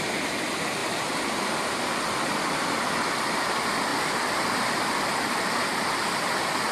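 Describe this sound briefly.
Small waterfall pouring over rocks into a pool: a steady rush of splashing water.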